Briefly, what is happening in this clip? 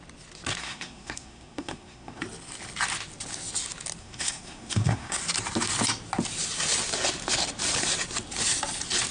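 Unboxing handling noise.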